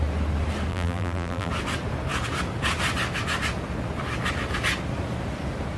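Watercolour brush rubbing across paper in short runs of quick back-and-forth strokes, about one and a half, two and a half and four and a half seconds in.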